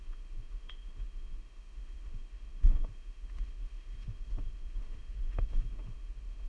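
Low rumbling handling noise from a hand-held camera, with irregular knocks and thumps from steps over rock. The loudest thump comes about two and a half seconds in.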